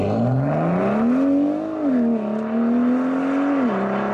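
BMW M2's turbocharged straight-six accelerating hard away, its revs climbing steadily for about two seconds. The revs dip briefly, hold and creep up again, then drop a second time near the end.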